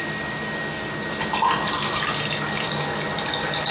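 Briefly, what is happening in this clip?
Orange juice pouring from a glass pitcher into a champagne flute: a steady trickle of liquid filling the glass.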